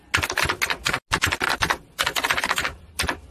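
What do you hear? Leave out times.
Typing sound.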